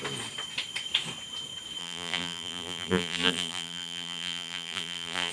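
A steady high insect trill, crickets at night, with short scattered grunts and squeaks from pigs in a farrowing pen. The loudest of these comes a little past halfway.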